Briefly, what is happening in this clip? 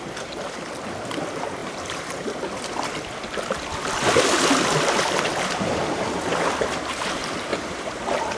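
Seawater lapping and sloshing against the rocks right beside the camera, in irregular surges with small splashes and crackles.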